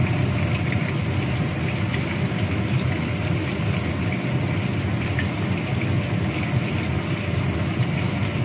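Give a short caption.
Tofu cubes frying in oil in a wok, a steady sizzle, over the steady rush of a kitchen extractor hood fan.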